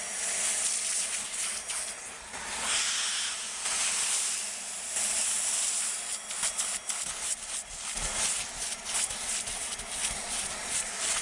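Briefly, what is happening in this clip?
Bissell Little Green portable upholstery cleaner's suction motor running as its hand nozzle is drawn across a cloth truck seat, slurping dirty water out of the fabric. Steady hiss whose level dips briefly several times as the nozzle moves.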